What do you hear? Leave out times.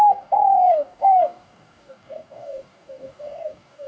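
Spotted dove cooing: a series of low coos.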